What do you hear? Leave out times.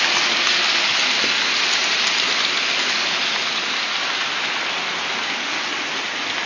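Model train running along the track, heard from on board: a steady rushing hiss from the small wheels and motor, with scattered clicks from the track.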